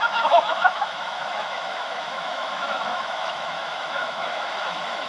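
Steady rush of falling water from a waterfall, with a few brief voices in the first second.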